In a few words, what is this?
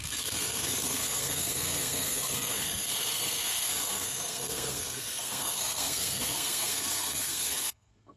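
power drill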